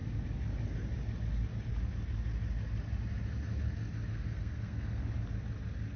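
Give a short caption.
Car engines running at idle, a steady low rumble.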